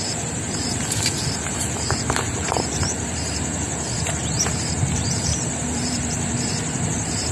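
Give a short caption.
Insects trilling steadily at a high pitch, with a regular pulsing chirp.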